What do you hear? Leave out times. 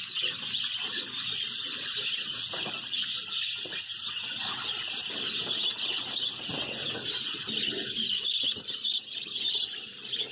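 Many budgerigars chattering and chirping together without pause, a dense high-pitched warble.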